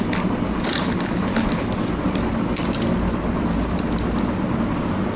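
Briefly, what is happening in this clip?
Hands handling metal earrings and a plastic packet.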